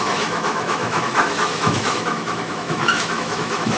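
German Shepherd panting steadily, with a single sharp tap near the end.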